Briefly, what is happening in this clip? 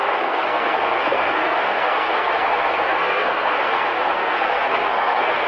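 Shallow stream running over rocks among ice and snow: a steady, even rush of flowing water.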